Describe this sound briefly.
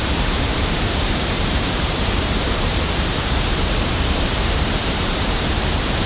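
Pink-noise test signal from a loudspeaker, heard through an Audix OM7 dynamic microphone as a steady hiss.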